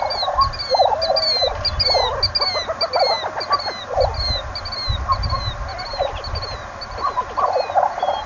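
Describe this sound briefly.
Lesser prairie chickens on a lek calling in irregular bursts of cackling and gobbling notes.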